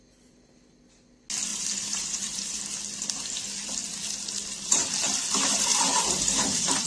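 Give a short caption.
Chopped onions sizzling in hot oil in a stainless steel pan, with a metal spoon scraping and clinking against the pan as they are stirred.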